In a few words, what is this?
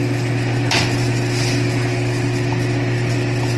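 fan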